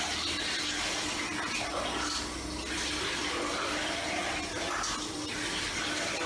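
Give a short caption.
Water running from a tap into a ceramic washbasin, splashing irregularly as hands rub and rinse the basin.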